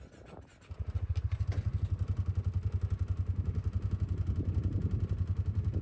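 Side-by-side utility vehicle's engine starting about half a second in and then idling with a steady, rapid low throb close by.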